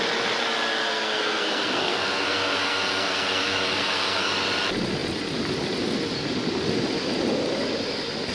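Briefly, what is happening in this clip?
Paramotor engine and propeller running steadily.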